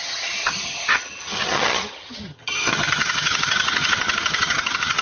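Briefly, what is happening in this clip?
PUMA PM-233BL 20 V cordless impact wrench on a rusted bolt: a few metal knocks and clinks as the socket is seated.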